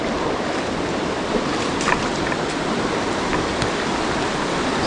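Steady rushing of river water together with heavy rain falling.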